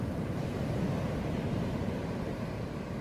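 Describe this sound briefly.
Ocean surf.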